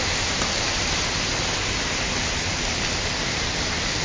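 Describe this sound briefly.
Ornamental fountain jets splashing into a pool: a steady hiss of falling water.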